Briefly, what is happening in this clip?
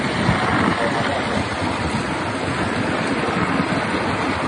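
Steady rushing spray of a fire hose jet hitting burnt corrugated zinc roofing and rubble, damping down smouldering embers after a house fire.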